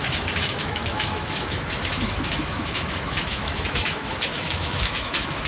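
Steady rain falling, a dense even hiss of many small drop hits.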